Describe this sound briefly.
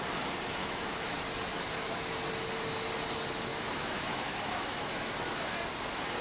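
Textile loop steamer running in operation: a steady, even rushing noise with a faint high whine over it.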